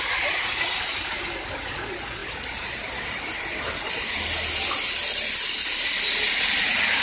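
Heavy rain and tyres hissing on a flooded street. The hiss swells about halfway through as vehicles drive past close by through the standing water.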